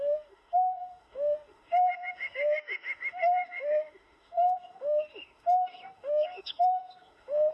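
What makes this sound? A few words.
painted-snipe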